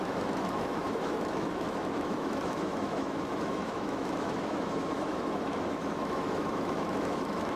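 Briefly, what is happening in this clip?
Steady running noise of a Class 87 electric locomotive at speed, heard from inside the cab: wheels on rail and machinery.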